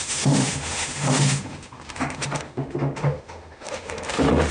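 Thin plastic bags crinkling and rustling in hands as food is squeezed and emptied out of them, in several short bursts, the longest near the end.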